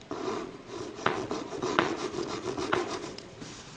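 Pen and clear plastic ruler rubbing and scratching on a workbook page as a line is drawn and the ruler is slid to a new position, with three sharp ticks a little under a second apart.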